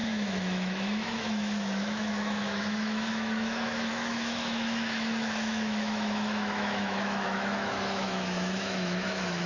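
Super stock pulling tractor's turbocharged diesel engine running flat out under load down the track. It holds a steady high pitch with slight dips, then winds down sharply near the end as the pull ends and the throttle comes off.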